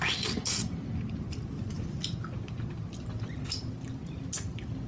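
Wet mouth sounds of a person eating a saucy seafood boil and licking sauce from their fingers: a quick cluster of chewing and lip-smacking clicks in the first second, then four single sharp smacks spread through the rest.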